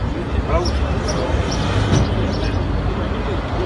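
Indistinct voices of several people talking, over a steady low rumble of outdoor background noise.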